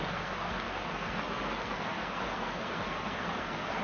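Steady, even hiss of water noise outdoors at night, with a few faint ticks.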